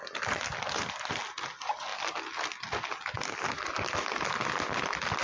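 Plastic packaging wrapper crinkling and rustling as it is handled and pulled open by hand. It makes a dense, irregular crackle that is loudest about four and a half seconds in.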